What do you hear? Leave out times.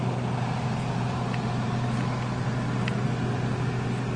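Claas Dominator 108 combine harvester running steadily under load while harvesting wheat: an even, unbroken low engine and threshing hum.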